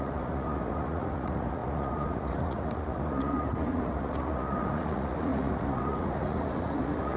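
Steady rumble of a slow-moving train approaching over pointwork: a Class 67 diesel locomotive propelling coaches led by a Class 82 driving van trailer, with a few faint clicks partway through.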